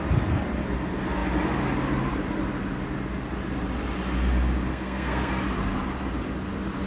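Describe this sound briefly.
Steady low hum and street traffic noise heard from inside a parked car with its engine off.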